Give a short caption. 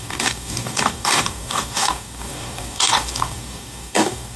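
Crinkling and crackling of a foil MRE retort pouch as it is handled and squeezed out, with scattered sharp clicks.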